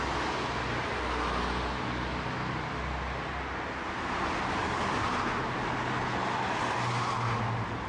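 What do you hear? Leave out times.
Road traffic on a street.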